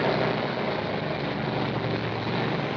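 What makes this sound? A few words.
ocean waves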